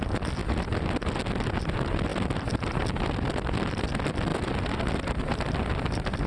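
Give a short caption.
Three outboard motors driving a fishing boat at high speed: a loud, steady drone mixed with the rush of water from the wake and wind buffeting the microphone.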